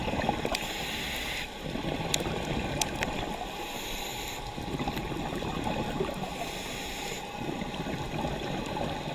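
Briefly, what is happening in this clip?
Scuba diver breathing through a regulator, heard underwater.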